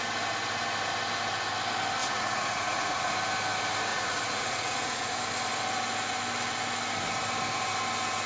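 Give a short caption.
Seest MC 62 crankshaft grinder running: a steady electric-motor whine with several held tones.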